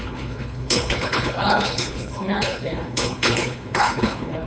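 Kitchen clatter: a run of sharp clinks and knocks from dishes and utensils being handled, starting about a second in, over a steady low hum.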